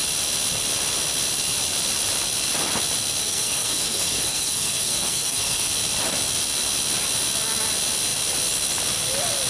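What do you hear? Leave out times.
A steady, high-pitched chorus of insects in the woods, in several even bands.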